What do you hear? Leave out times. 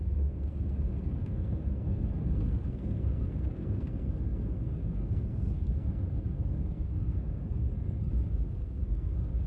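Cabin noise of an Airbus A319-112 taxiing after landing: a steady low rumble from its CFM56 engines and the wheels rolling on the taxiway.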